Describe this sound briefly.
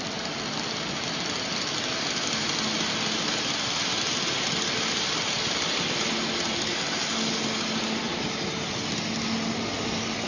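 N-scale model freight train rolling past on its track: a steady rolling whir of the cars' wheels with a faint hum that comes and goes.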